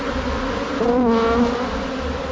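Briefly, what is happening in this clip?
A honeybee swarm humming steadily, many wingbeats blending into one drone.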